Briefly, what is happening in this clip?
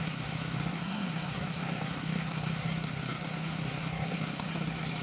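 Small gasoline engine driving a hydraulic pump, running steadily with small shifts in tone a few times.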